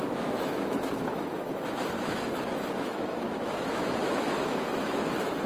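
Mountain bike riding over a loose slate-gravel trail: a steady rush of tyre noise and rattle, with wind buffeting the microphone.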